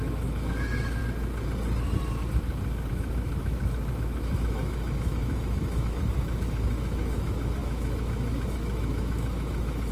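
Toyota Land Cruiser Prado's 2.8-litre diesel engine idling steadily, with a low, even rumble.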